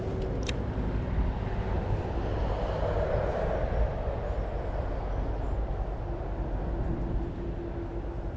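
Wind buffeting a body-worn camera's microphone: a steady, heavy rumbling rush. A short click comes about half a second in.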